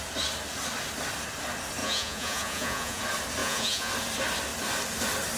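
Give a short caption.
Peppercorn A1 Pacific steam locomotive 60163 Tornado drifting slowly towards the listener with a steady hiss of steam, growing louder as it nears.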